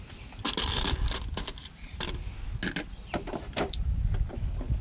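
A run of about ten short, separate clicks and clinks: small metal screws and the plastic casing parts of a sewing machine being handled and dropped into a plastic tub during disassembly.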